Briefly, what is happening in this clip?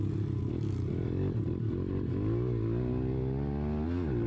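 An SSR pit bike's small single-cylinder four-stroke engine, heard close up from on board, revving up and easing off again and again as the bike is ridden hard around a dirt track.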